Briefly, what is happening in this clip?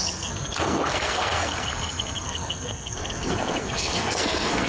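Water splashing as rhesus macaques jump into and swim in a pool.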